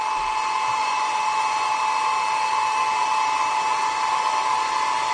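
Steady whirring hum with a high whine from an xTool 1064 nm IR laser module's cooling fan while the laser fires at low power.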